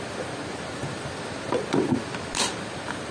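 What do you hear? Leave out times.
Kitchenware being handled while bread dough is made.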